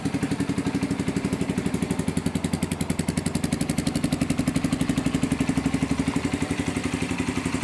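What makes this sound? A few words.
motorcycle engine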